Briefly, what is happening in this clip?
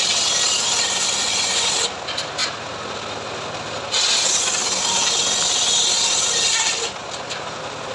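Engine-driven homemade circular saw bench ripping wooden boards: the engine runs steadily, and the blade's loud rasping whine rises each time a board is pushed through.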